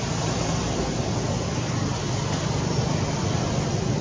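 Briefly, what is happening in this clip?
Steady rumble and hiss of motor-vehicle traffic, swelling slightly mid-way.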